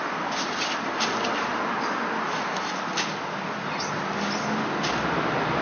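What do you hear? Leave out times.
Steady outdoor background noise with small, high bird chirps scattered throughout.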